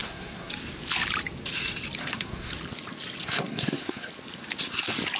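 Metal tongs poking and stirring through seaweed in a shallow tide pool, making a few short splashes and sloshes of water.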